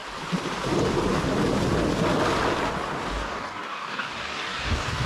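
Sea waves washing into a rocky inlet, with wind on the microphone: the surge swells about half a second in, eases off, and builds again near the end.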